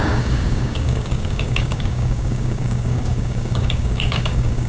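Typing on a computer keyboard: light, irregular key clicks, some in quick runs, over a low steady hum.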